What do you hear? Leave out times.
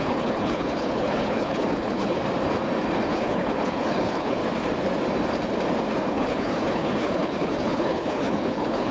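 Tank cars of a long freight train rolling past close by: a steady, loud rolling noise of steel wheels on rail.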